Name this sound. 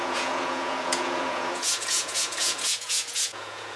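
spray bottle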